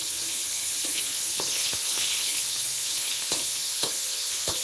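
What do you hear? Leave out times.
Onion, tomato and chilli-powder masala sizzling in oil in an aluminium kadai, with a slotted spatula stirring it and clicking and scraping against the pan.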